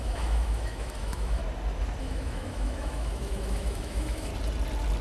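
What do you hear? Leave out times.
Water pouring from a street fountain's spouts into its basin, a steady splashing, with people's voices murmuring and low wind or handling rumble on the microphone.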